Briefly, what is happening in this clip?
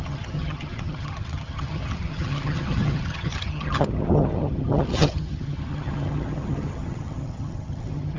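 Wind buffeting the microphone, with the canal's water washing along the rocks.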